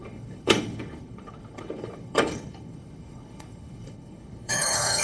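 A metal rear access panel on a GE top-load washer being pulled off and slid free of the backsplash: two clunks of sheet metal about a second and a half apart, with lighter clicks between. Near the end a sustained bright chime starts and holds.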